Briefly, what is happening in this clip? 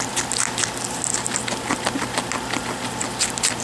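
A guinea pig biting and chewing a strawberry held out on a fork: quick runs of small chewing clicks, with short pauses between the runs.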